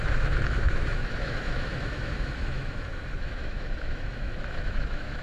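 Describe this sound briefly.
Steady wind rushing and buffeting over a helmet camera's microphone during flight under an open sport parachute canopy, a Stiletto 150.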